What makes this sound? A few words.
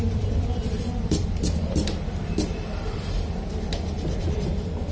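eraser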